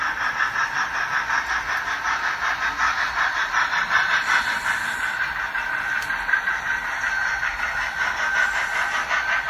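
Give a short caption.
Model steam-locomotive train running on the layout: a steady, fast rhythmic hissing chuff together with the rattle of the cars rolling over the track.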